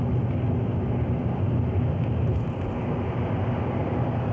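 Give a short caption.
Steady rumble of a vehicle travelling at speed, heard from inside.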